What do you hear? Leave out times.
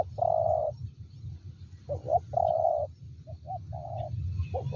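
Spotted dove cooing over and over.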